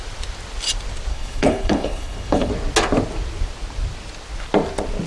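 Irregular sharp clicks and knocks of a hand tool being set on and worked against the plastic threaded outlet fitting of a poly water tank as it is tightened, about five in all, spread through the few seconds.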